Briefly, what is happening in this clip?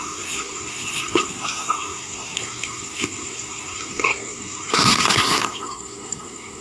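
Insects keep up a steady high-pitched whine, with a few faint ticks.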